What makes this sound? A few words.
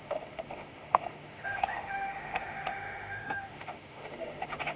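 rooster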